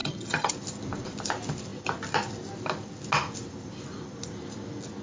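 Hands kneading soft coconut barfi dough in a bowl, with scattered light clicks and knocks of fingers against the bowl; one sharper knock about three and a half seconds in.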